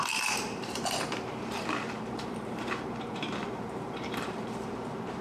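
Crunching bite into a tortilla chip scoop loaded with pico de gallo, then chewing. The loudest crunch comes at the first bite, another about a second in, then fainter crunches every second or so.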